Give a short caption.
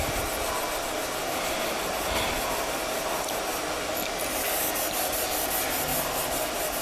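Cotton waste loaded with polishing compound rubbed back and forth by hand over a car door frame, scrubbing at dried double-sided-tape adhesive left by a rain deflector.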